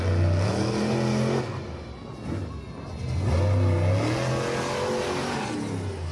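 Monster truck engine revving hard as the truck is driven across the dirt arena, its pitch rising and falling with the throttle. It is loud at first, eases off for a moment about two seconds in, then revs loud again.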